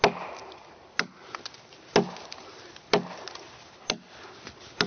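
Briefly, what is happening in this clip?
Gränsfors Bruks Mini Hatchet chopping into a log.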